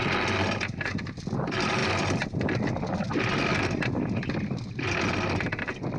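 Anchor chain being hauled in hand over hand across the bow fitting of a sailing yacht, rattling and clanking in a run of pulls about every second and a half.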